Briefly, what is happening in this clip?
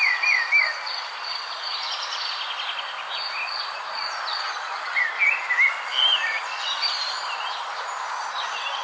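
Steady cricket-like insect trilling, with scattered short chirping calls over it.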